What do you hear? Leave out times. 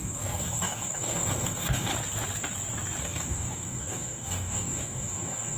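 A steady high drone of insects, with about five sharp knocks spread through it.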